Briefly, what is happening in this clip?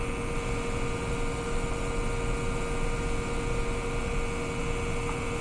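Steady low mechanical hum from the gas detector and calibration station as the station runs the 100 ppm carbon monoxide calibration gas.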